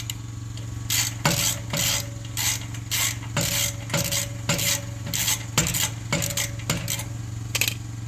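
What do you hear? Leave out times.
Small metal clicks and scrapes as the surrey bike's rear-wheel adjustment bolts are unscrewed and worked loose from the frame by hand.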